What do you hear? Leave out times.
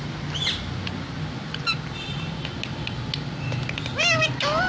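Pet Alexandrine and ringneck parakeets giving short whistled chirps and squawky calls in several bursts, with rapid sharp clicks in between.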